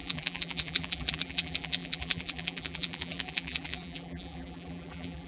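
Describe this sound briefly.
Steel ball bearings rattling in a plastic microcentrifuge tube of leaf tissue and extraction buffer, shaken by hand to break up the plant sample.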